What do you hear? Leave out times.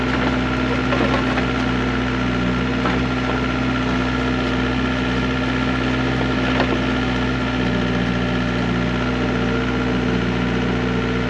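Diesel engine of a Neuson 6003 mini excavator running steadily, with a few sharp knocks and clanks scattered through it.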